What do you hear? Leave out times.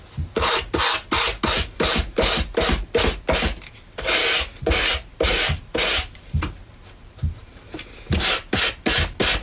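Hand sanding with 320-grit sandpaper on a sanding block, bevelling the edge of a board.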